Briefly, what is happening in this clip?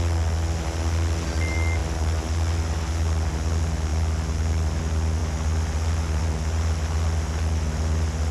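Multirotor drone's motors and propellers running steadily in hover or flight, picked up by a camera mounted on the drone: a strong low hum with a few steady pitched tones over a hiss of rotor wash.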